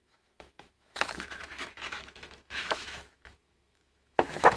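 Paper rustling and crinkling as a folded instruction leaflet is unfolded and handled, in several short bursts, louder near the end.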